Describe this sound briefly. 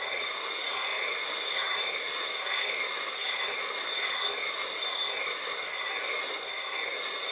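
Vintage Karger lathe turning the edge of a cast iron faceplate with a tool bit: a steady cutting noise over a steady high whine.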